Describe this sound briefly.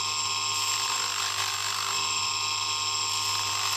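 Electric bench polishing motor running steadily, spinning a cone of 600-grit sandpaper on its tapered spindle.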